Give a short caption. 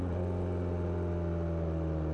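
Sport bike engine pulling hard with revs climbing.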